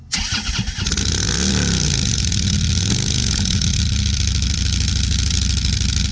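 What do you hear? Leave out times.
Touring motorcycle's engine starting, heard close at the exhaust muffler.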